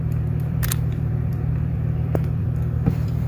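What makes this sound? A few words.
cordless drill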